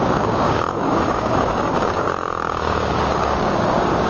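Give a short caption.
Onboard sound of a motorcycle riding through city traffic: the engine runs under constant wind noise on the microphone.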